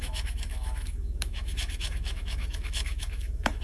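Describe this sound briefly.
A scratch-off lottery ticket's coating being scraped away with a bottle-opener-shaped scratcher tool: rapid, continuous short scratching strokes.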